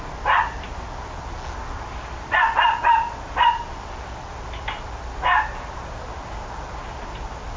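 A dog barking about seven times at uneven intervals: a single bark, then a quick run of four about two seconds later, then two more, the first of those fainter. Underneath is a steady low rumble.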